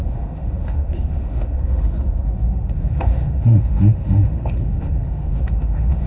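Low steady rumble of a car idling, heard inside its cabin, with the small rustles and clicks of people eating. A couple of short low voiced sounds come about three and a half seconds in.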